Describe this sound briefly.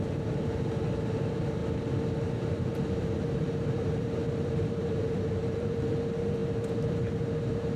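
Airbus A320 cabin noise from a seat over the wing in flight: a steady rush of air and engine noise with one steady droning tone running through it.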